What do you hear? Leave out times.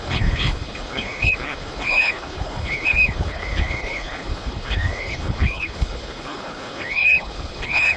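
Osprey chicks calling.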